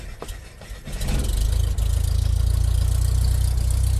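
Deep, steady low rumble that swells in about a second in and then holds: the opening rumble of the Mirage volcano show played through its loudspeakers.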